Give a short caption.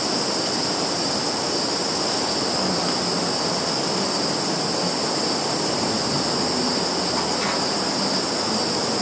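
A steady chorus of field insects, crickets and their kin, trilling continuously in two high bands of pitch, with a few faint short ticks over it.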